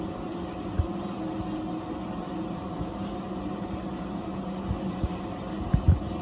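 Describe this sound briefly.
Steady mechanical hum of reef aquarium equipment running, with a few low thumps.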